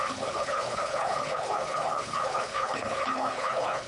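Soy sauce, sugar and garlic sauce bubbling and sizzling in a pot as it is stirred with a wooden spatula: a steady rushing noise with a fast pulse. It cuts off sharply just before the end.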